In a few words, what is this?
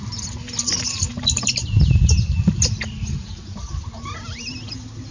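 monkey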